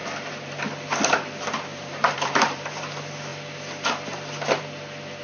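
A cat's claws and body scraping and rustling on a corrugated cardboard scratching board, in short scratchy bursts from about half a second in until near the end, over a faint steady hum.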